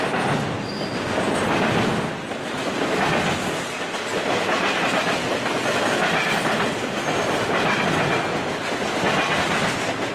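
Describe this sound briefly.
Double-stack intermodal container train rolling past.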